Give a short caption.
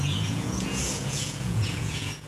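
A low, uneven rumble with birds chirping several times over it.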